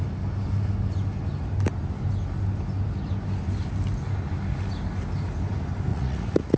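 Steady low hum of road traffic, with a few short sharp clicks: one about one and a half seconds in and two close together about six seconds in.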